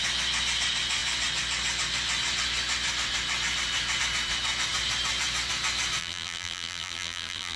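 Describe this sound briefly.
N scale model train running along the layout's track, a steady mechanical running noise from its motor and wheels on the rails with no breaks.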